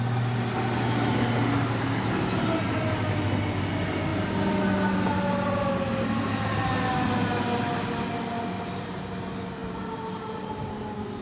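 DB Class 425 electric multiple unit passing close by, with a whine of several tones from its traction equipment gliding slowly downward over the rolling noise of the train.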